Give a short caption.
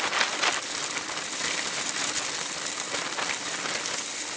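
Bicycle tyres rolling over a loose gravel track, a steady crackling hiss with a few louder jolts over bumps.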